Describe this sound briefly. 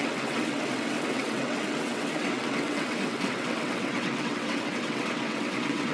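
Metal lathe running steadily with a spinning four-jaw chuck, its drive giving a constant hum, while the tool takes a light hand-fed cut to put a small radius in the corner of an R8 tooling blank under flowing coolant.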